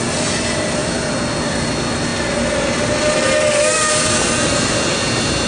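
Cheerson CX-30 mini quadcopter's motors whining over a steady hiss. The whine wavers in pitch and swells louder about three and a half seconds in.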